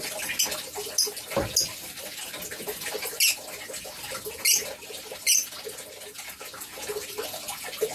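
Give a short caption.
Caged lovebirds giving short, sharp, high-pitched chirps scattered at irregular intervals.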